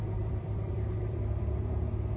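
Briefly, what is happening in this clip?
Nova Bus city bus heard from inside the passenger cabin.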